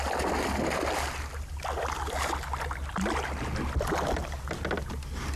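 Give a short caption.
A hooked redfish thrashing and splashing at the surface beside a plastic kayak. The splashing comes unevenly, with a few sharp knocks.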